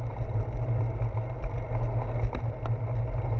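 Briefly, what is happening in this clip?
Steady low rumble of a bicycle rolling on a paved path, picked up through a handlebar-mounted GoPro: tyre and wind noise with scattered small clicks and rattles from bumps in the pavement.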